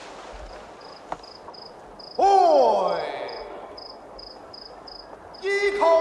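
A cricket chirping, about three short high chirps a second. About two and a half seconds in, a loud drawn-out call cuts in over it, sliding down in pitch, and another loud call starts near the end.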